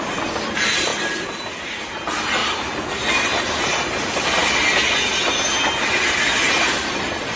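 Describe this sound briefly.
Freight train cars rolling past on the track.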